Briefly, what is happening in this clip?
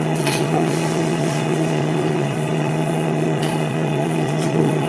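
Steady low hum in the background, with a few faint clicks as a small hooked tool and fingers handle a cassette-deck transport mechanism while a drive belt is being fitted onto the motor pulley.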